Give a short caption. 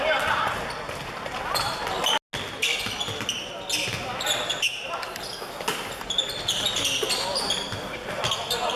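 A basketball dribbling and bouncing on a hardwood gym court during play, with players' and spectators' voices echoing in a large hall.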